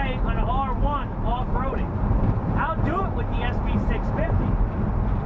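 Steady low drone of a van's engine and tyres at highway speed, heard inside the cab, with a man talking over it.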